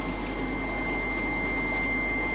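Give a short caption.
Aquarium air pump and filter running.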